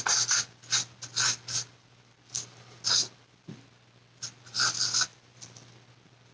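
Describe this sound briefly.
Short clusters of quick scratchy scrapes from a small hand tool worked against a hard surface.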